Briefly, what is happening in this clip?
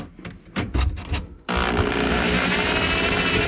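Electric drum drain auger running, its spinning cable working through a kitchen sink drain line plugged with grease.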